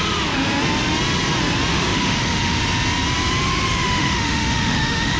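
FPV drone's brushless motors and propellers whining at a fairly steady throttle, recorded by the GoPro riding on the drone, over a dense low rushing noise.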